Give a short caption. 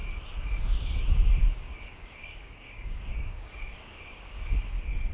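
Outdoor nature ambience.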